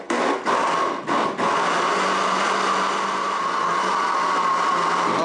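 Countertop blender pulsed in several short bursts, then running steadily for about four seconds, blending a hot mixture that is softening its plastic jar.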